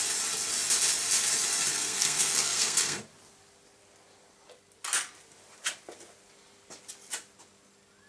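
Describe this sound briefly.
Electric arc welding on steel.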